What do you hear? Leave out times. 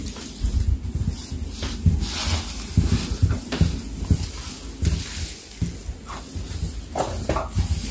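Soft footsteps and scuffing of someone walking through a railway passenger car's corridor, irregular low thumps with several brief rustles.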